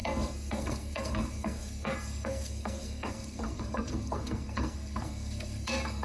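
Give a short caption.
Wooden spatula stirring and scraping diced onions frying in butter and flour in an enamelled cast-iron pan, with a low sizzle over a steady low hum.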